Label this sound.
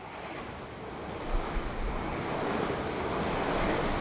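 electric train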